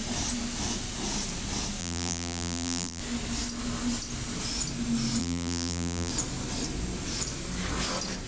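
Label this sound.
spray gun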